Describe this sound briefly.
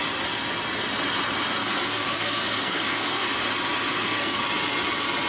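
Band sawmill cutting through a mahogany log: steady saw and motor noise with a thin high whine throughout.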